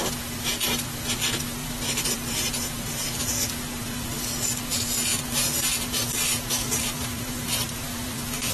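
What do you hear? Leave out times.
Felt-tip pen drawing short strokes on watercolour paper.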